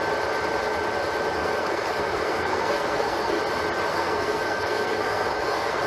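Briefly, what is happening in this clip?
R5 metal lathe running with a boring bar cutting inside the bore of a two-stroke kart cylinder: a steady machining noise with a thin steady whine.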